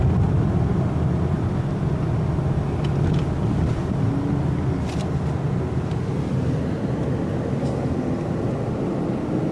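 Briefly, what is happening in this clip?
Car driving, heard from inside the cabin: steady engine and road rumble.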